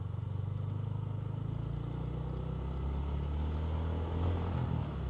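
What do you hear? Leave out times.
RS 125 Fi motorcycle's engine running as the bike is ridden, freshly tuned. The engine's pitch shifts somewhat later on as the throttle changes.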